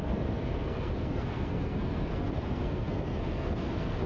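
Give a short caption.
Motorcycle riding along an open road: a steady engine rumble mixed with wind noise on the microphone.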